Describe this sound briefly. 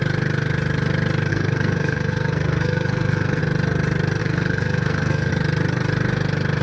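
Small boat engine of an outrigger fishing banca running steadily as the boat travels between fishing spots.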